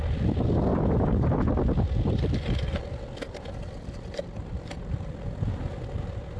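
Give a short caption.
Wind buffeting the microphone of a road bike rider's camera, rising and falling in loud swells, over the rumble of tyres on asphalt, with a few light clicks.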